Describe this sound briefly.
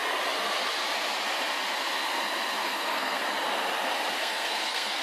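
Compressed-air-driven wet and dry vacuum cleaner running with a steady high hiss as it sucks soapy water off the floor.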